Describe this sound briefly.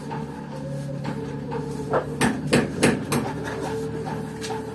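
Hammer strikes.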